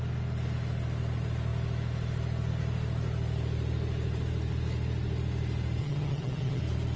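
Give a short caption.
John Deere tractor's diesel engine running steadily, heard close up from the driver's seat as the tractor works across a tilled field.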